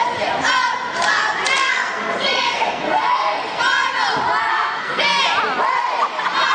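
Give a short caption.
Young cheerleaders shouting a cheer together, many girls' voices chanting at once over gym crowd noise.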